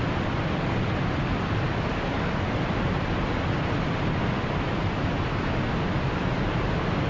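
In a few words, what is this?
ambient noise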